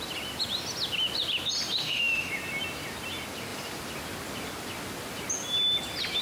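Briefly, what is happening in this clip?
Birds chirping and calling in short high clusters over a steady hiss of nature ambience.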